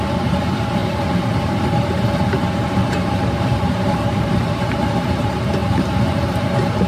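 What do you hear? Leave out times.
Steady hum with two steady tones from a running kitchen appliance, over a pan of adobo cooking on a glass-top hob after water is added.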